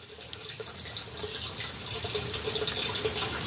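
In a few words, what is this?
hiss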